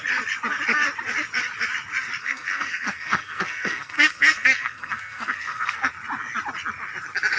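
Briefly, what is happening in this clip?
A flock of domestic ducks quacking continuously while feeding, their bills pecking and dabbling in loose rice grain with a dense rapid clatter.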